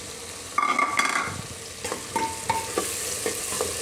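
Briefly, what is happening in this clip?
Chopped onions sizzling in hot oil in an aluminium pressure cooker used as a pan for the tempering, a steady frying hiss.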